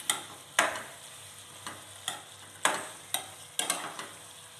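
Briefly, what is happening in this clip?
Spatula stirring and scraping a mushroom fry around a nonstick frying pan over a steady sizzle.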